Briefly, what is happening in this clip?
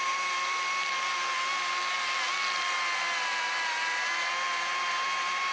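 Stihl MSA 140 C battery chainsaw cutting through solid 8-inch ash: a steady electric-motor whine that sags a little now and then as the chain bites.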